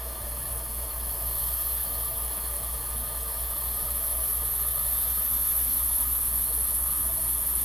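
Tecumseh AJM hermetic refrigeration compressor running steadily: a low, even hum with a constant hiss over it.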